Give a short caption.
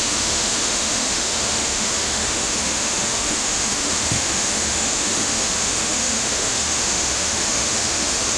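Creek water running steadily over rocks, a constant even rushing hiss.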